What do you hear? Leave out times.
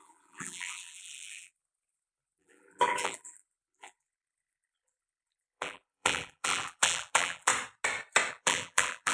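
Water poured from a steel mug and splashing as a crab is rinsed.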